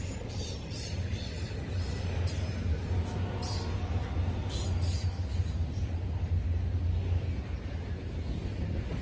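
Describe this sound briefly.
Double-stack intermodal freight cars passing at close range: a steady low rumble of wheels on rail, with high-pitched wheel squeal coming and going.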